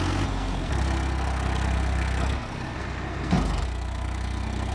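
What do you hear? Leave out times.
Tractor diesel engine running under load, pulling a loaded trailer through soft mud.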